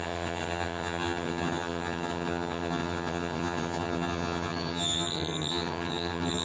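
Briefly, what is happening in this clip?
Passenger train running along the track with a steady rumble.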